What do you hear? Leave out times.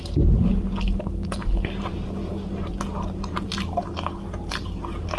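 Close-miked crunching and chewing of soft cotton ice: a rapid run of crisp little crunches as mouthfuls of fluffy frozen ice are bitten and broken down.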